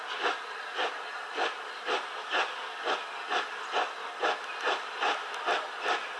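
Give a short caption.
Steam locomotive 34059, a rebuilt Bulleid Battle of Britain class three-cylinder Pacific, pulling away with a train: its exhaust chuffs in an even beat that quickens and grows louder, over a hiss of steam from the open cylinder drain cocks.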